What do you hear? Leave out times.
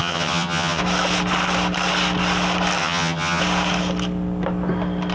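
A clothes iron slides back and forth over baking parchment paper laid on vellum, making a repeated rubbing swish.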